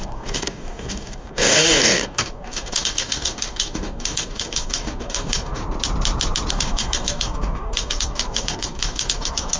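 Typewriter keys striking in a steady run of about six clacks a second, after a short burst about one and a half seconds in.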